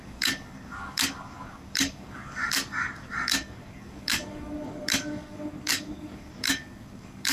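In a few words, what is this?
relay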